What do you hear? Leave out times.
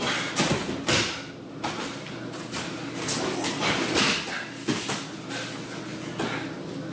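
Aikido throws in quick succession: bodies repeatedly hit the tatami mats in breakfalls, each landing a sharp slap or thud.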